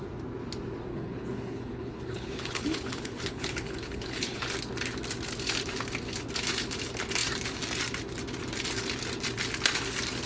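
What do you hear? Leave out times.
Plastic wrapping crinkling and crackling irregularly as a bag of microwave popcorn is unwrapped and handled, over a steady low hum.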